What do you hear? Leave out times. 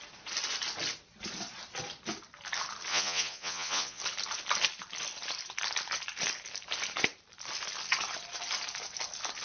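Clear plastic parts bags crinkling and rustling as they are handled and opened.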